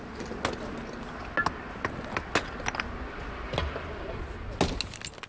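Irregular sharp knocks and taps, about a dozen unevenly spaced, over a low steady background noise; all sound cuts off suddenly near the end.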